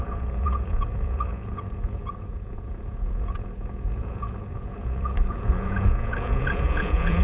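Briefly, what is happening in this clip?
Electric motor and gears of a G-scale model railway wagon whining, the pitch rising as it speeds up, holding.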